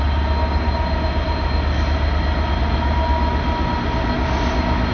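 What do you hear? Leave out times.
Freightliner Class 66 diesel-electric locomotive, with its EMD two-stroke V12 engine, working hard as it hauls a container freight train past.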